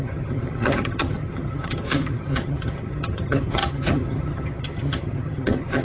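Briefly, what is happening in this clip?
Scattered short clicks and light knocks of audio cable plugs being handled and reconnected at the back of a cassette deck, over a steady low hum.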